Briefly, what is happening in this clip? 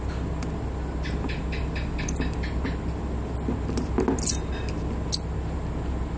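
Precision screwdriver turning a small metal screw into a 3D-printed plastic axle housing.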